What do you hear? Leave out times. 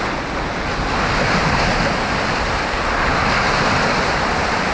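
Sea waves breaking and foaming over a rocky shoreline: a continuous wash of surf that swells each time a wave comes in.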